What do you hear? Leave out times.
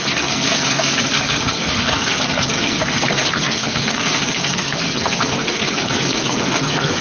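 Small ornamental stone waterfall trickling steadily down its rock steps into a garden koi pond.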